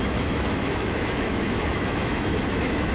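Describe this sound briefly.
Ferromex freight train of boxcars rolling past at trackside: a steady, loud rumble of steel wheels on rail.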